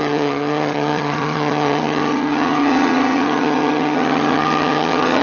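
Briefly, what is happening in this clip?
NASCAR Xfinity Series stock car's V8 engine running flat out at high revs, heard from a camera mounted on the car. The drone holds a near-steady pitch.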